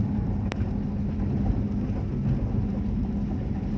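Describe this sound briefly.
Engine and road noise of a moving vehicle heard from inside the cabin.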